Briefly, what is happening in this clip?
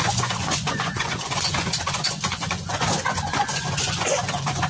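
Flock of hens clucking softly while they feed, with many short clicks and taps scattered through.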